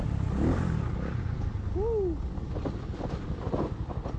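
Motorcycle engine running at low speed along a rough gravel dirt track, a dense uneven low rumble. A short rising-and-falling tone sounds about two seconds in.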